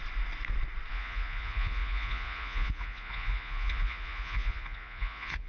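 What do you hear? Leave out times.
Mountain bike riding fast down a gravel and dirt forest trail: steady wind rush and tyre rumble, with sharp knocks and rattles of the bike over bumps.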